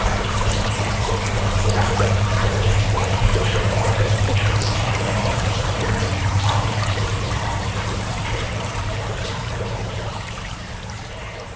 The Nil river in a tunnel below the street, and at the back, a cropper, active in the fields.